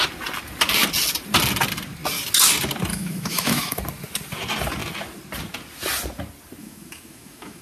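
Irregular knocks, clicks and rustles of someone walking through a doorway with a handheld phone, with handling noise on the phone's microphone; the sharpest knock comes about two and a half seconds in, and it all dies down near the end.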